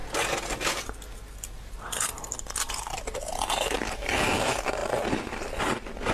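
Flaky frost ice being bitten and chewed close to the microphone: a rapid, irregular run of crisp crunches that keeps going without a break.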